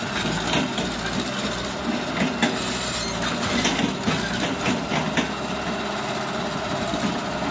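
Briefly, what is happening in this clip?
Hitachi EX120 excavator's diesel engine running steadily.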